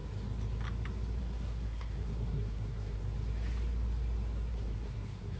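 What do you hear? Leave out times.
A steady low mechanical hum.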